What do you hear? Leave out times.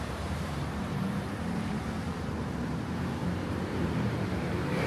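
City road traffic, a steady rumble of engines and tyres.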